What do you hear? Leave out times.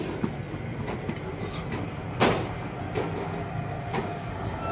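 Sheet-iron workshop: scattered metallic clicks and knocks as iron sheets are handled, with three louder clanks among them.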